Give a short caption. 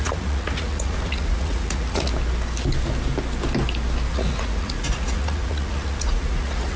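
A baby handling battered fish on a plastic high-chair tray: scattered light taps and clicks.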